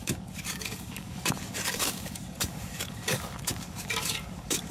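A metal digging bar with a flat blade striking and chopping into hard, dry cracked earth, about six sharp strikes roughly a second apart, with soil scraping and crumbling between strokes.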